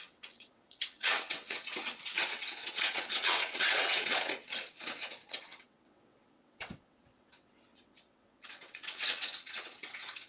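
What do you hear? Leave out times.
Foil trading card pack wrappers crinkling and tearing as packs are ripped open, with the cards shuffled and slid against each other.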